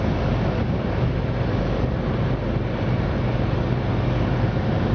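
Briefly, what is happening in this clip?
Marine diesel engines running steadily, with wind buffeting the microphone.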